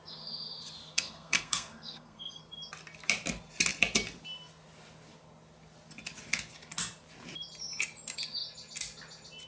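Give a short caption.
Clicks and knocks of hands handling plastic wireless-receiver packs and plugging a 3.5 mm jack cable, over a steady low hum, with high chirping sounds between the clicks.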